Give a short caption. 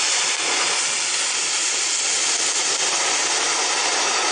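Bright Star Fire Lollipop handheld fountain firework spraying sparks with a steady, loud hiss.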